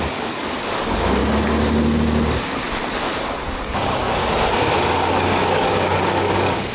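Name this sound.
pickup truck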